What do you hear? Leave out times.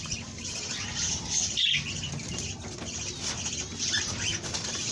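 Rabbits chewing and rustling dry corn husks, a faint crackle of small crunches. Birds call over it.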